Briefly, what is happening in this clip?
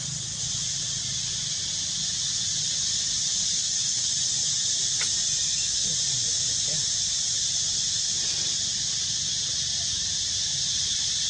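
Steady high-pitched insect chorus of cicadas or crickets over a low rumble.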